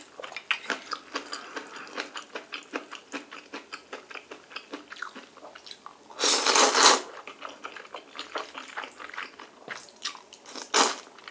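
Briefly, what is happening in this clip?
A person eating instant noodles.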